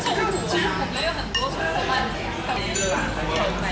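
Metal spoon clinking against a ceramic bowl while scooping rice, with a few sharp clinks, one near the start and one about one and a half seconds in, over steady indistinct voices.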